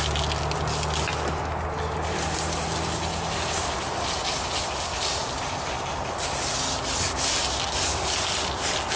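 Gloved hands rubbing dry barbecue rub into the raw skin of a whole pig: a steady brushing, rubbing noise that grows a little brighter about two thirds of the way in.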